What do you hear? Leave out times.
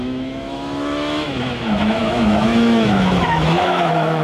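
Rally cars on a tarmac special stage passing one after another. The engines rev hard, and the pitch climbs through quick gear changes and drops on lifts into corners.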